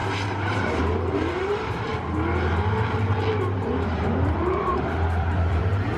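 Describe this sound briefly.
Drift cars sliding around a track, their engines revving up and falling back again and again as the drivers work the throttle, with tyres screeching.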